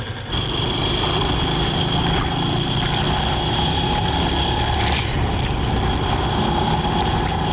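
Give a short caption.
Motorcycle running steadily at cruising speed, its engine note mixed with heavy wind and road rush over the microphone.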